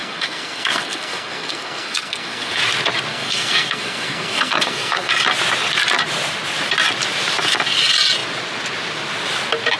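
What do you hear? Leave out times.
Rustling and scraping of a fabric camp cot being handled and shifted on a ground sheet.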